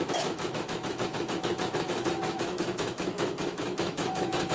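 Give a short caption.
CNY computerized embroidery machine stitching, its needle mechanism making a fast, steady rattle over a motor whine.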